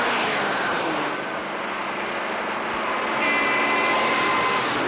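Road traffic rushing past at speed: a steady roar of cars and a larger vehicle going by on a highway, with a high steady whine joining in for about a second and a half past the middle.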